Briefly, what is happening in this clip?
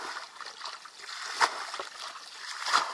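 Muddy water being bailed out of a shallow ditch with a plastic bucket.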